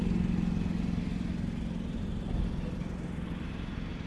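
A steady low engine hum at a constant pitch, as of a vehicle idling.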